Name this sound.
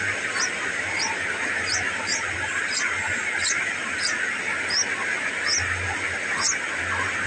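bird chicks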